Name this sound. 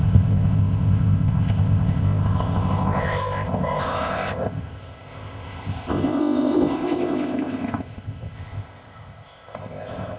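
jake brake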